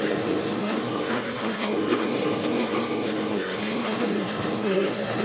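Woodfast wood lathe running steadily at low speed, a faint even motor hum, with a thin steady high-pitched whine over it.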